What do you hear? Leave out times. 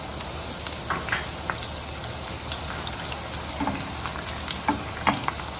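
Sliced onions sizzling in hot oil in a non-stick frying pan.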